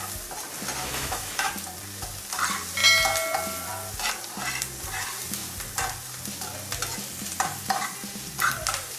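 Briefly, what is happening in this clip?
Red onion and bell pepper sizzling in hot oil in a frying pan as they are stirred and the pan is tossed. Frequent scrapes and clatter sound over the sizzle.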